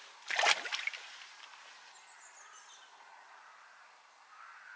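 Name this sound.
fish splash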